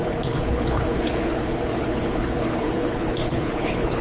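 A few quiet computer mouse clicks, some in quick pairs, over a faint steady hum.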